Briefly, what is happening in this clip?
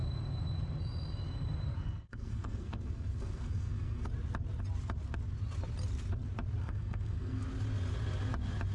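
A cleaver chopping on a thick wooden chopping board.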